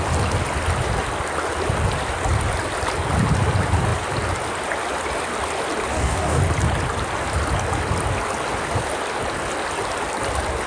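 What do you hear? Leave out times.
Shallow river flowing over stones, a steady rushing of water.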